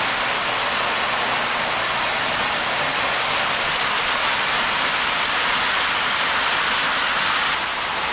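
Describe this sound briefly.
Lionel prewar 1668 O-gauge streamlined steam locomotive and its freight train running on FasTrack: a steady whir of the motor and rumble of wheels on the track.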